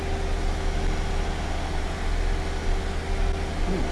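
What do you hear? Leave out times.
Single-engine light aircraft's piston engine and propeller running steadily in flight, a constant drone heard inside the cabin.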